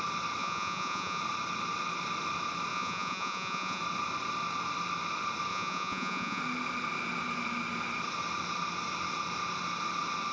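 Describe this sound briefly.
TIG welding arc running steadily: an even hiss with a constant high-pitched whine through it.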